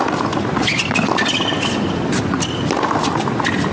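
Tennis rally on a hard court: the sharp pops of rackets striking the ball, with short high squeaks of tennis shoes on the court surface between shots.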